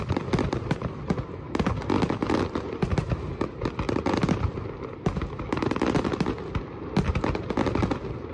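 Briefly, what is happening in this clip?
Fireworks display.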